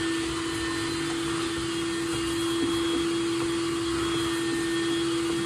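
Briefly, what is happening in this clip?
Vacuum cleaner running from another room: a steady droning hum.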